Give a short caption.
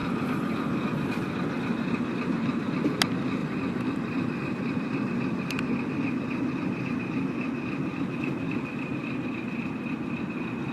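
Train pushed by an RS4-TC diesel locomotive rolling away, its wheels on the rails and engine noise slowly fading, with a steady high whine.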